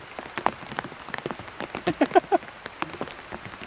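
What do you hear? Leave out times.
Heavy rain falling, with many irregular sharp taps of drops striking a plastic bag that covers the microphone.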